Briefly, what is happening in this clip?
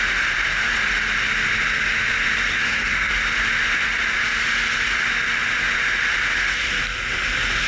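Wind rushing steadily over a helmet-mounted action camera while riding a 600 cc motorcycle at cruising speed, with the engine's hum faint underneath, its pitch drifting slowly.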